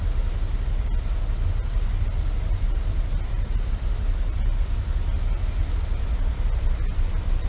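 Motorcycle engine idling in stopped traffic: a steady low rumble that does not rise or fall, with the noise of surrounding idling vehicles.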